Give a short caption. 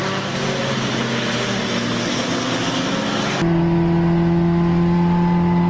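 Racing hatchback engines revving up and falling back through gear changes on a wet circuit.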